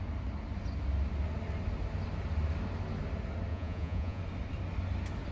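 Steady low rumble of outdoor urban background noise, with no distinct events.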